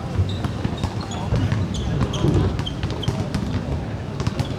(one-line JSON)
{"title": "公一公園, Yonghe Dist., New Taipei City - Play basketball", "date": "2011-06-30 19:32:00", "description": "Play basketball, In Park\nSony Hi-MD MZ-RH1 +Sony ECM-MS907", "latitude": "25.01", "longitude": "121.50", "altitude": "14", "timezone": "Asia/Taipei"}